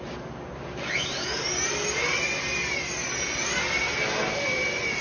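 Walkera CB100 micro RC helicopter's electric motor and rotor spooling up: a whine that starts about half a second in, rises quickly in pitch, then holds and wavers up and down as the throttle is worked.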